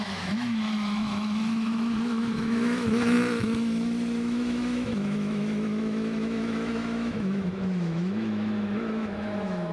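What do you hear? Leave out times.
Rally car engines at full stage pace, revving hard and dropping back again and again as the cars brake and accelerate through the bends.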